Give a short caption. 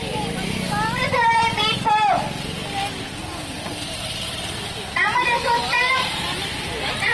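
Voices of people in a marching street rally calling out in short bursts.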